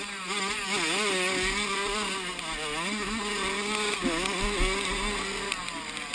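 Minicross motorcycle engine racing on a dirt track, heard from onboard: its pitch rises and falls again and again as the rider works the throttle, with a sharp rev-up near the end. Wind rushes over the microphone throughout.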